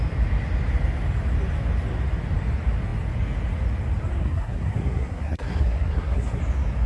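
Wind buffeting the microphone outdoors: a heavy, fluttering low rumble over a steady haze of outdoor noise, with a brief drop about five seconds in.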